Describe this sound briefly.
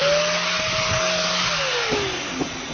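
DeWalt angle grinder with a carving disc power-carving into a softwood board, its whine dipping over and over as the disc bites into the wood under load and recovering as it lifts.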